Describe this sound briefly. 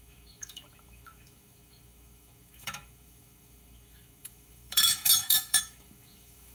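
A metal spoon clinking against a frying pan and serving bowl as fried meatballs are lifted out: a few light taps.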